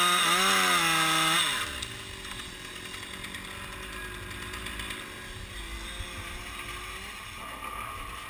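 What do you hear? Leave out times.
Stihl chainsaw idling.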